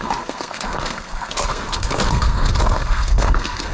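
Hikers' footsteps on rocky ground: sharp taps about every half second in a steady clip-clop rhythm. A low rumble builds under them from about halfway.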